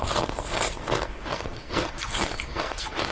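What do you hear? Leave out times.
Biting and chewing hard frozen bars from a silicone tray: a dense, continuous run of sharp crackling crunches as the frozen pieces break between the teeth.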